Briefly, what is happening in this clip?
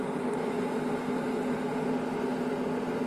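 TIG welding arc from an Everlast PowerTIG 250EX burning steadily on 304 stainless steel.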